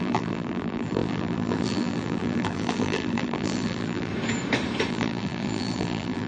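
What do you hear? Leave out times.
LHB passenger coaches rolling slowly past: a steady rumble with irregular clicks as the wheels run over rail joints and points, and brief high squeals now and then.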